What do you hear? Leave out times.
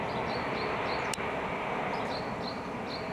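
Air Force One, a four-engined Boeing 747 jet, passing low overhead on its landing approach.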